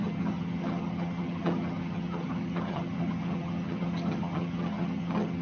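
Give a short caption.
Samsung Ecobubble front-load washing machine tumbling wet laundry in its wash phase: the drum motor hums steadily while the clothes knock and slosh inside the drum.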